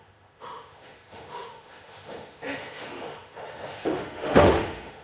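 Bare feet shuffling and gi cloth rustling on a dojo mat, then, about four and a half seconds in, a loud swish and thud as a partner is thrown onto the mat.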